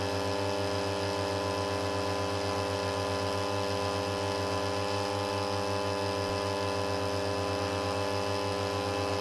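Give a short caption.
Two 30cc two-stroke brush-cutter engines, a Mitsubishi TU33 and a Stihl FR3001, coupled drive shaft to drive shaft and running together at high speed, each pushing against the other. The drone holds one steady pitch with no change in speed.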